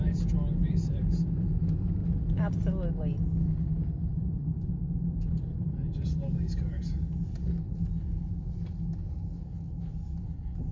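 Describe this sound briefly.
Steady low rumble of engine and tyre noise inside the cabin of a Toyota Camry as it drives along a gravel road.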